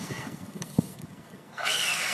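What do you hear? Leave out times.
Electric motor of a Traxxas Summit RC monster truck whining as the truck accelerates away.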